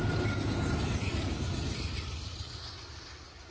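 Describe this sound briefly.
Amtrak Coast Starlight passenger train passing close by.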